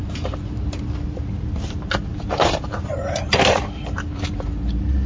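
A few sharp metallic clinks and a clatter of small brake parts being handled, the loudest about two and a half seconds in and another about a second later, over a steady low hum.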